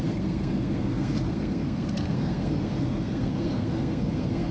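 Steady airliner cabin noise during the descent to land: a constant deep rumble of engine and airflow heard inside the passenger cabin, with no rise or fall.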